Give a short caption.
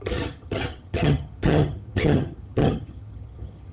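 Hand-sanding a plywood drawer edge.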